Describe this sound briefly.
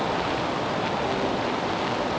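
Steady hiss of gymnasium background noise: a low, blended crowd murmur and room noise, with a few faint ticks.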